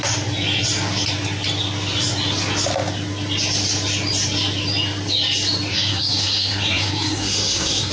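Wet splashing and trickling as ground cotton seed paste is poured into a plastic mesh tea strainer and the milk drips through into a bowl, with a few small clicks near the start. A steady low hum runs underneath.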